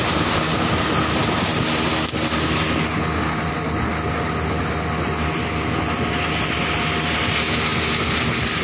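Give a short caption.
A motorboat's engine running steadily at speed, with water rushing and splashing past the hull and wind over the microphone.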